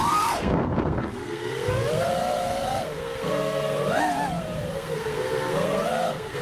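FPV racing quadcopter's brushless motors and propellers whining, the pitch rising and falling again and again as the throttle is worked through fast low passes.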